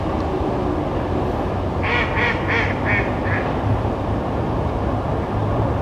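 A duck quacking five times in quick succession about one and a half seconds in, the last quack weaker, over a steady low background hum.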